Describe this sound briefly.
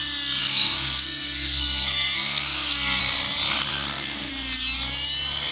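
Compass Knight RC helicopter flying aerobatics: its high-pitched motor and rotor whine rises and falls in pitch over and over as it flips and swoops.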